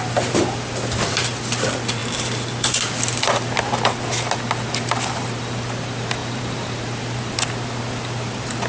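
Scattered light clicks and taps from handling a circuit board in a helping-hands clamp while soldering a component, with a quick cluster of clicks about two and a half seconds in and only occasional ones after that.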